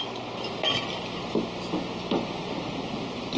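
Ice cubes clinking as they are dropped into a glass: four or five separate short clinks, the loudest about half a second in.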